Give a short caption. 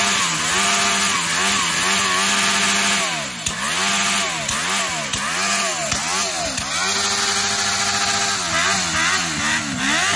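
Sport motorcycle engine held at high revs during a burnout, its rear tyre spinning on the tarmac; the revs keep dipping and recovering.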